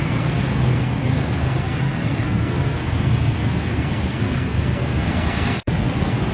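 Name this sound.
traffic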